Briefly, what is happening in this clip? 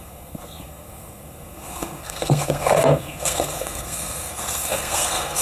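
Paper pages of an art book being handled and turned.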